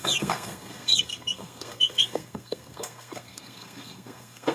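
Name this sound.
chicken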